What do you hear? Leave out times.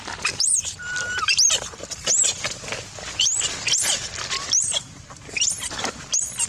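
Young long-tailed macaques squealing to be fed: many short, high-pitched squeaks that rise and fall, over and over.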